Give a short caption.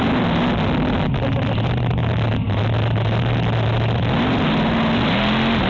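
Monster truck engine running loud, revving up and easing off repeatedly as the truck drives the dirt course, its pitch rising and falling several times.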